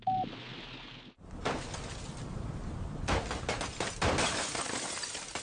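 Rain hissing on a car, then from about one and a half seconds in large hailstones pelting a windshield, the glass cracking and shattering, with two heaviest hits about a second apart.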